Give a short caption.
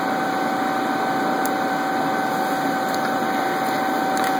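Steady mechanical hum of running aquarium equipment, with a steady high-pitched whine over it.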